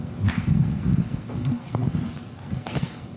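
Handling noise from a handheld microphone being passed to another person: soft knocks and rubbing at irregular intervals.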